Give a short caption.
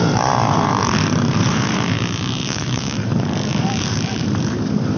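Several dirt bike engines buzzing and revving as the motorcycles ride past close by one after another, with crowd voices mixed in.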